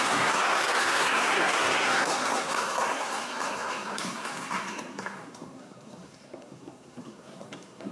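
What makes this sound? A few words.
applause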